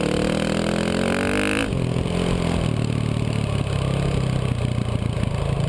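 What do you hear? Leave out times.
Dirt bike engine running close to the microphone, the KTM 450's single-cylinder four-stroke.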